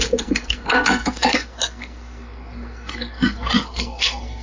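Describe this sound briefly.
Two metal spatulas chopping and scraping golden-kiwi ice cream mixture on a steel cold plate, making rapid rattling clicks.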